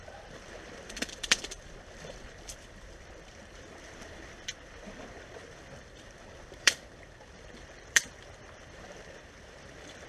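Sharp, dry cracks of dead branches being broken by hand, about half a dozen: a cluster about one and a half seconds in and the two loudest near seven and eight seconds, over a steady background hiss.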